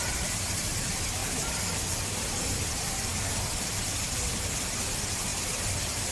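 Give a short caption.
Steady background hiss and low hum with faint, indistinct murmuring voices; no distinct sound stands out.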